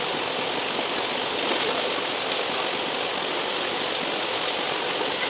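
Running noise of an Alexander Dennis Enviro400 double-decker bus, heard from the upper deck, sped up four times so that it becomes a steady, even hiss.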